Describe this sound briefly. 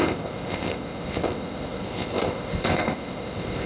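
Knife cutting through a fibrous mushroom stem on a cutting board.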